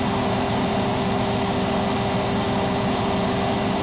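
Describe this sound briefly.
Front-loading washing machine spinning its drum at a steady speed: a loud, even motor hum with a steady whine, running without pauses or tumbling knocks.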